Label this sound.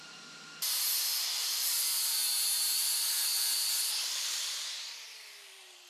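angle grinder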